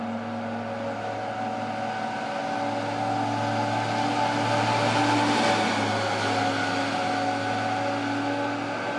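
Tatra TerrNo1 fire tanker's diesel engine pulling as the truck approaches and passes close by, with tyre noise. It is loudest about halfway through, then recedes as the truck drives away.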